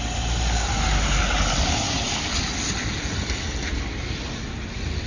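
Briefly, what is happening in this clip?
A vehicle passing on a wet street.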